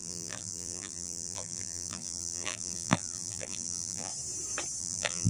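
A steady high-pitched insect chorus, with faint irregular taps of footsteps on a dirt trail.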